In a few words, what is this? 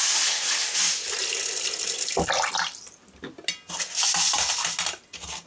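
faucet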